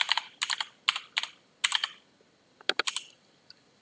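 Computer keyboard being typed: keystrokes come in short runs of a few quick clicks with pauses between, as an IP address is entered.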